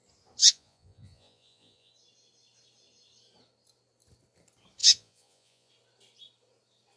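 Female double-collared seedeater (coleiro) giving sharp single peeping call notes, twice and about four seconds apart, with faint high twittering in between.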